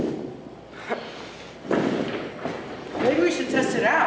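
Indistinct voices on a stage in a large hall, coming in short bursts about a second apart, with voice-like calling toward the end.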